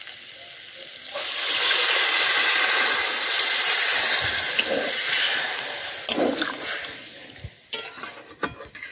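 Water poured into a hot metal kadai of fried spice paste and potatoes: a loud sizzling hiss breaks out about a second in and dies away over the next several seconds as the curry is stirred. A few knocks of the steel spoon against the pan come near the end.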